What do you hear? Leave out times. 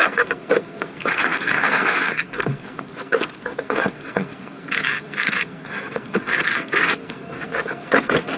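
Pressurised insecticide applicator hissing in a run of short puffs.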